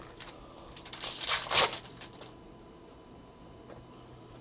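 Baseball trading cards and packs being handled: a few light clicks, then a rustling burst about a second in that lasts about a second and a half.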